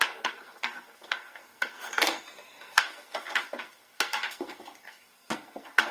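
Rubber bottom cover of a Technics 1200 turntable being handled and fitted onto the chassis, with the cords fed through its holes. It makes a series of irregular knocks, clicks and scrapes.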